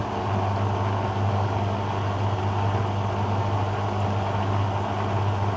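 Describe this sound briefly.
Beko WM74155LS washing machine's brush motor turning the drum at a steady speed, an even hum with no rise in pitch, as the machine holds the load against the drum during its out-of-balance check before the spin.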